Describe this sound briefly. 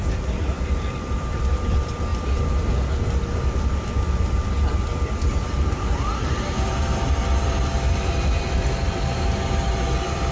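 Airliner cabin noise as the aircraft rolls along the ground: a steady low rumble with a constant engine whine.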